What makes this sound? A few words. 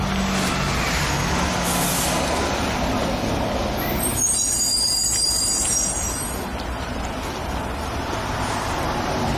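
vehicle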